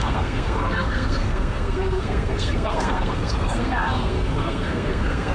Ascolto il tuo cuore, città. I listen to your heart, city. Chapter X - Valentino Park at sunset soundwalk and soundscape 14 months later in the time of COVID19: soundwalk & soundscape
"Valentino Park at sunset soundwalk and soundscape 14 months later in the time of COVID19": soundwalk & soundscape
Chapter CLXXI of Ascolto il tuo cuore, città. I listen to your heart, city
Friday, May 7th, 2021. San Salvario district Turin, to Valentino park and back, one year and fifty-eight days after emergency disposition due to the epidemic of COVID19.
Start at 8:16 p.m. end at 9:08 p.m. duration of recording 51’38”
Walking to a bench on the riverside where I stayed for about 10’, from 6:35 to 6:45 waiting for sunset at 8:41.
The entire path is associated with a synchronized GPS track recorded in the (kmz, kml, gpx) files downloadable here: